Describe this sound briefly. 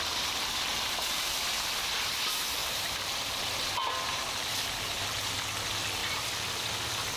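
Loud, steady sizzling of food being stirred with a wooden spatula in a very hot wok on a propane burner stove.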